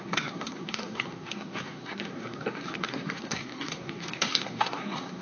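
Dog chewing and biting at a dangling clump of cooked noodles, a faint run of irregular clicks from its mouth.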